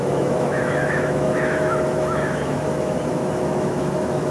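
A steady mechanical hum with a few short bird calls between about one and two and a half seconds in.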